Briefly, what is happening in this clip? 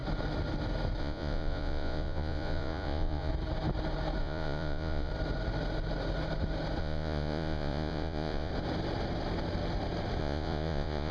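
Suzuki V-Strom 650's V-twin engine running while under way with wind noise.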